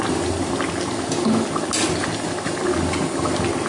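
Thin Bengali chicken curry (jhol) with potato and papaya boiling in an open pan: a steady bubbling with small ticks, and a couple of sharper pops around the middle.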